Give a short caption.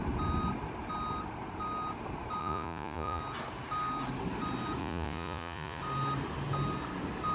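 Garbage truck running with its hydraulic tailgate lowering.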